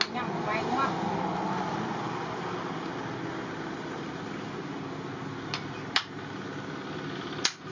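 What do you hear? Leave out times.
Hand hammer tapping on a forged knife at an anvil: a few single metallic knocks early on.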